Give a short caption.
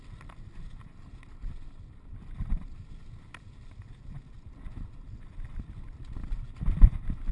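Mountain bike rattling and thudding over a rough, stony, muddy track, with irregular knocks from the frame and wheels and wind buffeting the camera microphone.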